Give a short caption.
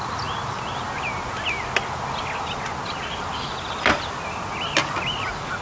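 Hive tool working a wooden beehive.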